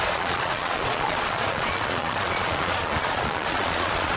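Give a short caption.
Flowing river water: a steady, even rushing.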